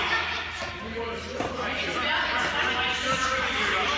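Voices talking and calling across a large indoor tennis hall, with a couple of short knocks from tennis balls being hit or bouncing, over a steady low hum.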